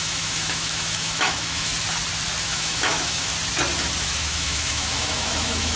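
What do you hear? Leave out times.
Chicken and vegetables sizzling steadily on a hot Blackstone steel griddle while a metal spatula turns cubed zucchini and squash.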